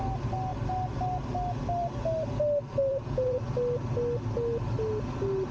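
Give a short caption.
Glider's audio variometer tone over steady airflow noise in the cockpit.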